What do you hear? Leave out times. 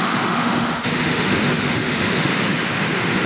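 Claas Tucano 440 combine harvester running under load while cutting rapeseed: a steady mix of engine and threshing noise.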